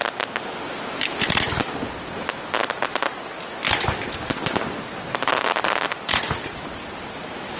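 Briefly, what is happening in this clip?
Aerial fireworks shells bursting one after another at night, a stream of sharp bangs.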